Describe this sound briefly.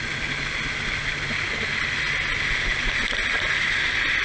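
Steady water hiss heard through an underwater camera drifting over the sea bottom.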